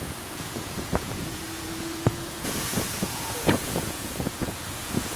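Hurricane wind gusting across the microphone, with a rushing hiss that gets stronger about halfway through. A few short knocks sound over it.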